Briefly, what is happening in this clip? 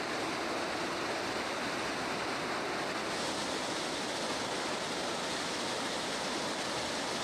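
Steady rush of a river in flood, fast muddy water churning over a weir.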